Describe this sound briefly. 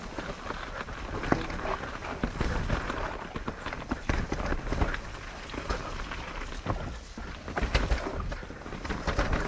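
Santa Cruz Bullit electric mountain bike riding a wet, slick dirt trail: a steady rush of tyre and wind noise with a low rumble, broken by frequent sharp knocks and rattles as the bike goes over rough ground.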